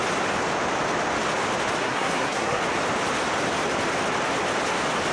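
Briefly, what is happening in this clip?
Steady rushing wind noise on the microphone of a camera mounted on a moving motorcycle, with no distinct engine note standing out.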